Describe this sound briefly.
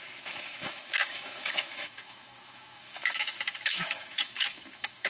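Metallic clicks and clacks of a bolt-action rifle being reloaded: the bolt worked and a fresh cartridge chambered.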